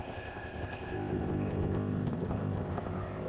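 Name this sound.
machine gun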